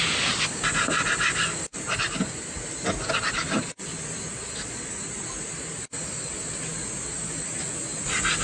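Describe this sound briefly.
Crickets chirring in a steady high-pitched drone, with short stretches of faster pulsing chirps now and then. The sound drops out for an instant several times.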